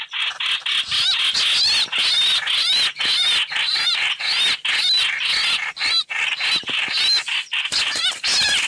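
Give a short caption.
Red-whiskered bulbuls calling in a fight: a loud, dense stream of rapid, wavering high notes that runs almost without pause, broken only by brief gaps.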